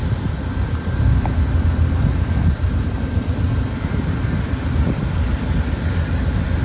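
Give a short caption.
Diesel freight locomotives approaching at a distance: a steady low engine rumble, with a faint thin steady whine above it.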